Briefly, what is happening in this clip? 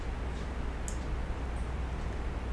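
Scattered clicks of a computer mouse and keyboard, some single and some in quick bunches of three or four, over a low steady hum.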